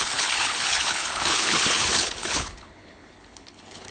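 Aluminium foil crinkling and crackling as it is handled and pulled away from a smoked brisket, loud for about two and a half seconds and then dying down to a few faint rustles.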